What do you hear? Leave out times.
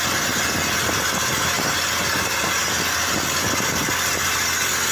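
Outrigger fishing boat's small engine running steadily while under way, a constant low hum with an even hiss of wind and water over it.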